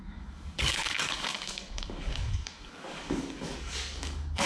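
A clear plastic bag holding an engine gasket set crinkling as it is picked up and handled. There is a dense flurry of crackles about a second in, a few scattered ones after it, and a short, louder rustle near the end.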